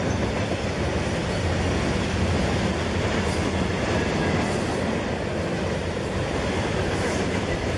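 Freight train's open-top hopper cars rolling past close by, a steady rumble and clatter of wheels on rail that cuts off suddenly near the end.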